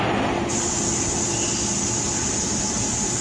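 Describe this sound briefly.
Steady factory-hall machinery hum and air-handling noise.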